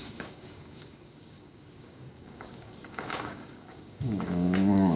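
Two German shepherd puppies play-biting: soft scuffling and mouthing noises with a few clicks, then about four seconds in one wavering, pitched play growl lasting about a second, the loudest sound.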